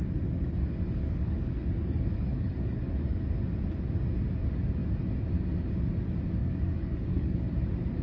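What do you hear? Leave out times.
Steady cabin noise of a Boeing 787-8 airliner in flight on its approach: an even low rumble of engines and airflow, with a faint steady hum running through it.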